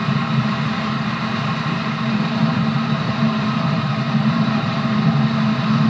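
JR 211 series electric train running at steady speed: the hum of its externally fanned traction motors holds one pitch over the even rolling noise of the wheels on the rails.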